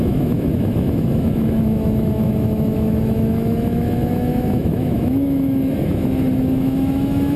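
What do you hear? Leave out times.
Kawasaki Z750's inline-four engine at a steady cruise from the rider's seat.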